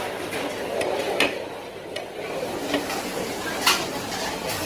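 Street-stall kitchen clatter: scattered clinks and knocks of metal utensils and dishes over steady background noise, with a sharp clank about four seconds in.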